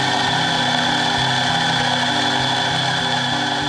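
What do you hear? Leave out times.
Electric espresso grinder running, its motor and burrs grinding coffee beans into a portafilter with a steady whirring hum.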